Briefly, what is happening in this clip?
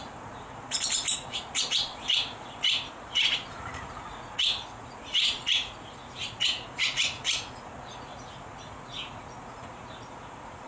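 Barn swallows chirping at their mud nest during a parent's feeding visit.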